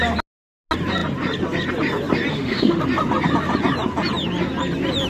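Many chickens clucking and calling at once, with other poultry mixed in, a busy overlapping chorus of short calls. The sound drops out completely for about half a second near the start.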